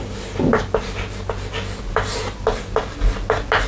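Chalk writing on a chalkboard: a faint run of about ten short, separate taps and strokes as the chalk meets the board.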